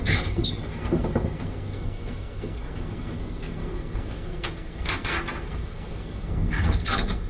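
Paternoster lift cabin travelling through the turnaround at the end of its shaft: a steady low mechanical rumble, with short bursts of creaking and rattling near the start, about five seconds in and about seven seconds in.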